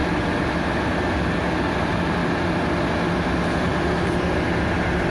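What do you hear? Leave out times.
Volvo EC480DL excavator's diesel engine running steadily as the machine works.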